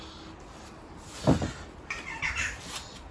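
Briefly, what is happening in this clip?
A pencil rubbing across a sheet of fibreboard as a line is drawn along a wooden straightedge.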